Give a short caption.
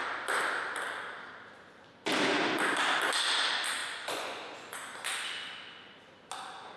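Table tennis rallies: the plastic ball clicks in quick succession off the paddles and the table, with short gaps between points.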